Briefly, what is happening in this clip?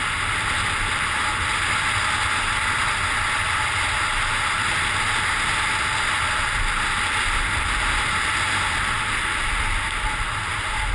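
Steady hiss of sliding fast downhill on a groomed snow trail, swelling and easing slightly with speed, with wind rumbling on the microphone.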